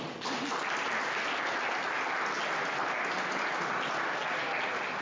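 Audience applauding: steady clapping that starts about half a second in and dies down near the end.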